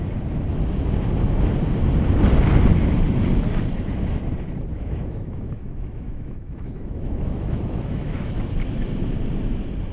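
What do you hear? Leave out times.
Airflow buffeting an action camera's microphone during a tandem paraglider flight.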